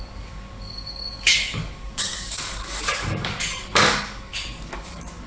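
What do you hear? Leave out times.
Hands handling a knitted wool bag and its zipper.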